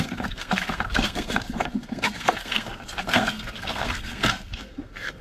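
Water sloshing and splashing in a plastic tub as a hand swishes scad fish around to wash off their blood, in irregular splashes.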